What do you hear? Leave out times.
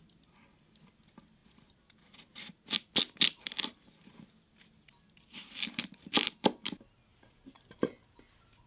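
A large kitchen knife cutting through raw pumpkin and scraping out its seeds and stringy pulp, in bursts of crisp cracks, scrapes and knocks of the blade against a wooden cutting board, with quiet pauses between them.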